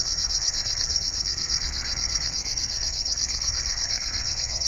01:18 Berlin, Buch, Moorlinse - pond, wetland ambience
Deutschland, 4 June 2022